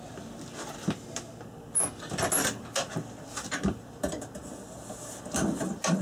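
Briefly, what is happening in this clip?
Irregular sharp metal clicks and clanks from an Evenheat electric heat-treating kiln's door being opened and steel tongs drawing out a red-hot O1 tool steel blade for quenching.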